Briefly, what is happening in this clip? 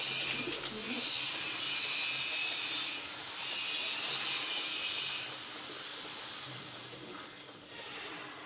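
A flock of domestic pigeons cooing over and over over a steady hiss.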